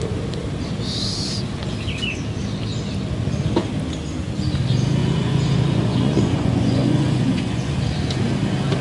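Hot oil sizzling and crackling in a wok as a bunch of sempolan skewers fries, with outdoor street ambience. A bird chirps a couple of times in the first half, and a low vehicle engine hum comes in about halfway.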